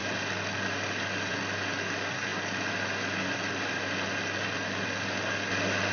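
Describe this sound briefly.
Eudora Supernova 1002 front-loading washing machine tumbling a wet load of laundry in its wash cycle: the motor and turning drum run steadily with a low hum.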